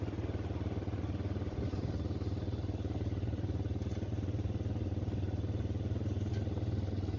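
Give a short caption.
ATV quad-bike engine running steadily as it rides along a path.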